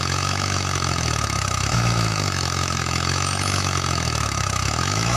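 Low engine sound of a tractor running steadily, its pitch dipping slightly and recovering a couple of times as if under load.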